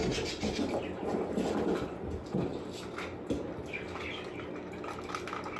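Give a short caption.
Irregular rustling, rubbing and light clicks of a plastic bird foraging toy being handled and unpacked.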